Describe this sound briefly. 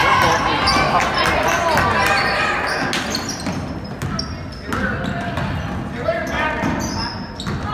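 Voices of spectators and players in a gymnasium, with a basketball bouncing on the hardwood court and short sharp strikes through the play.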